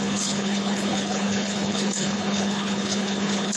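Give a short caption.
Eating sounds from chewing and picking at sticky chicken by hand: scattered short wet clicks and smacks over a steady low hum.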